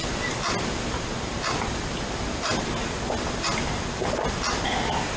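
A clock ticking faintly, once a second.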